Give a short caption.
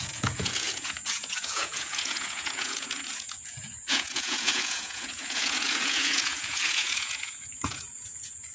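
Dry cat kibble rattling inside a clear plastic jar and pouring out onto a wooden board, in two long spells.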